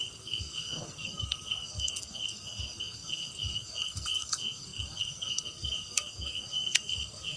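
A cricket chirping in a steady rhythm, about three chirps a second, over a faint high drone of other night insects, with a few faint clicks.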